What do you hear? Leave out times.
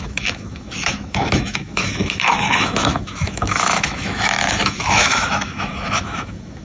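Soft rustling and scraping of thin card and paper as a lift-the-flap picture book's flap is lifted, folded back and handled.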